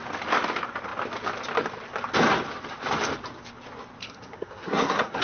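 Irregular hollow knocks and rustling as hard plastic duck decoys are rummaged through and picked up, with one louder clunk in the middle.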